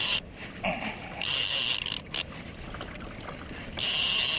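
Fishing reel drag ratcheting as a hooked yellowtail pulls line off in short runs. There are three bursts: one that ends just after the start, one about one and a half seconds in, and one near the end.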